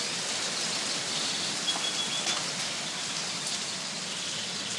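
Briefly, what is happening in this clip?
Heavy rain pouring steadily.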